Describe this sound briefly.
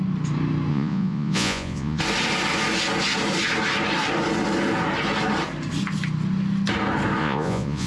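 Drain jetting unit's engine running steadily under load.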